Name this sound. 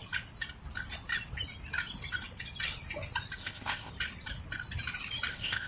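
bittern chicks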